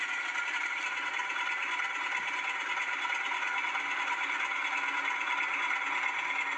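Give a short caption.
Zimo ZS47A sound decoder in a model Class 47 diesel, playing the locomotive's Sulzer engine sound through small bass-reflex speakers.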